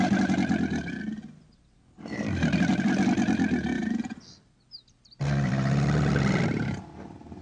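Alligator bellowing: three long, low, rumbling bellows of about two seconds each, separated by short pauses, with a fourth beginning near the end.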